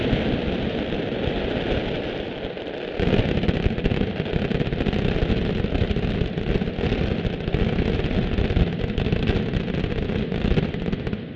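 Mascletà firecracker barrage: a dense, unbroken rattle of gunpowder firecrackers (masclets) going off. It grows heavier about three seconds in and dies down shortly before the end.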